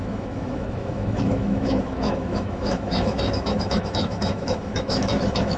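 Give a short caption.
Coloring strokes scratching on paper.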